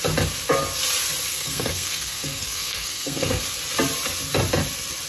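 Diced onions and ground spices sizzling in coconut oil in a stainless steel stockpot, with a wooden spoon stirring and scraping against the pot in irregular strokes.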